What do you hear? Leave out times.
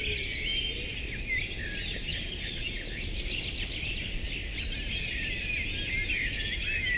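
Birds singing in the surrounding forest: many overlapping high chirps and fast trills, over a steady hiss and low rumble from an outdoor microphone.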